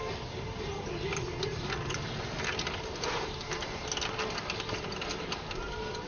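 Scattered short clicks and scrapes of hand work on a spin-on oil filter under the car, thickest about one and a half to four and a half seconds in, over a steady low hum.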